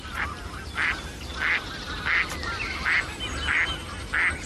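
Waterfowl calling: a string of about seven short calls, evenly spaced at roughly one every two-thirds of a second, over a low steady rumble.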